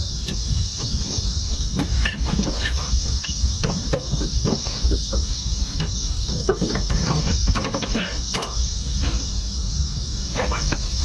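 Steady high-pitched drone of cicadas that stops near the end, with scattered light metallic clinks and knocks from hands and tools working on the mower deck.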